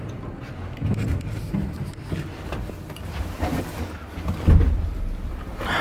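People shuffling into an elevator car, with footsteps and jacket rustle and a low thump about four and a half seconds in. A brief rushing sound follows about a second later as the elevator's sliding doors close.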